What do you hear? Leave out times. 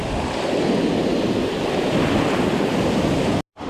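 Ocean surf breaking and washing in, a steady loud rush of foaming water, with wind buffeting the microphone.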